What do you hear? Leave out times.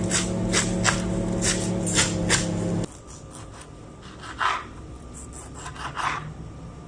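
Kitchen knife chopping lettuce on a cutting board in quick, sharp taps over a steady background hum.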